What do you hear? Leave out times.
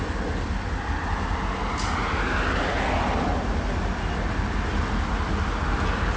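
Diesel freight locomotives approaching and passing close by.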